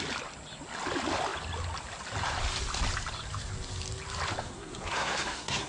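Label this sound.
water splashing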